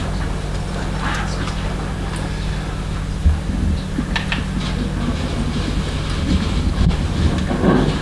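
Steady low hum with a few faint taps, and one sharp knock about six and a half seconds in.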